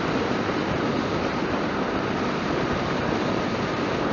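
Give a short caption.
Motorcycle cruising at a steady highway speed: an even engine drone under a constant rush of wind noise over the fairing-mounted microphone.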